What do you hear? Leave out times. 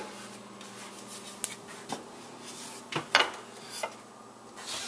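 Wooden pantry cupboards with rotating pull-out shelves being handled.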